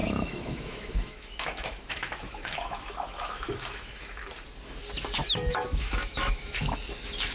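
Chickens clucking, with scattered clicks and knocks.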